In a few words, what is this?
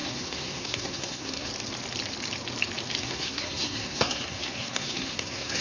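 frying food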